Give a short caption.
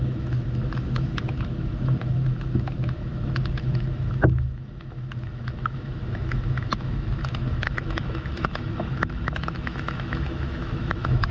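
Rain falling, many drops ticking irregularly on the camera and nearby surfaces over a steady low rumble.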